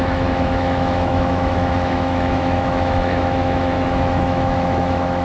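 Outboard motor running at a steady speed, pushing an inflatable boat along, its hum holding one even pitch.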